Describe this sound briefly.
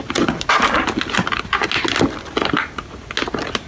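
Microwave popcorn packaging crinkling and rustling as it is handled, in irregular spells of dense crackle with short pauses between them.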